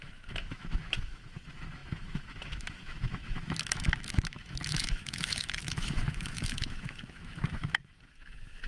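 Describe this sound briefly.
Mountain bike ridden fast down a dirt trail, heard from a camera on the bike or rider: wind rumbling on the microphone, tyre noise on dirt and the bike rattling over bumps.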